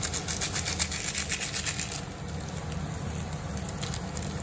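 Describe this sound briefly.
Instant noodles and egg frying in a non-stick pan: quiet sizzling over a steady low hum.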